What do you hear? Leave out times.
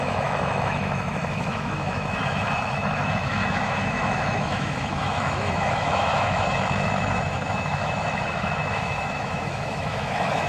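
Helicopter flying low and manoeuvring close by.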